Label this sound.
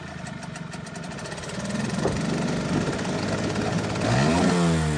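outboard motor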